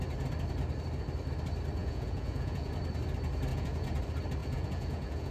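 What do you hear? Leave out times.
Diesel-electric freight locomotive idling, a steady low drone with no change in engine speed.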